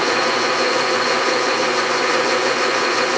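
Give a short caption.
Bridgeport milling machine cutting metal with an end mill, the table driven by the power feed at its slowest speed: a steady mix of machine hum, a high whine and cutting noise.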